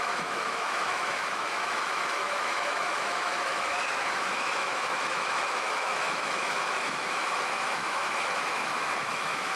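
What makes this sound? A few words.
diesel locomotive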